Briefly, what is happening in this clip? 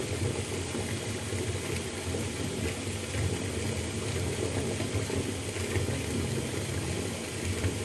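A bathtub filling from a running tap: water pours steadily into the tub.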